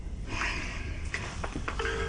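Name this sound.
phone ringback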